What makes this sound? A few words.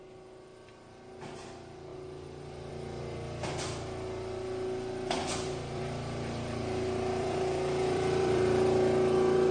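machine motor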